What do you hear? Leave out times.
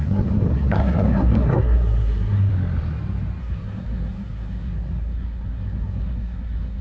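Car engine rumbling through a parking garage, revving up several times in rising-and-falling swells.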